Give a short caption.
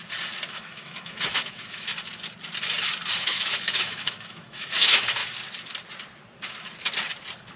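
Window tint film being worked wet onto a truck's side window: irregular hissing swishes of film, water and tool rubbing on the glass.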